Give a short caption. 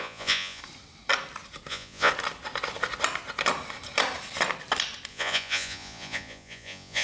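Irregular small metal clicks and taps as washers and screws are handled on a cooker socket's brass terminal block and a screwdriver works a terminal screw.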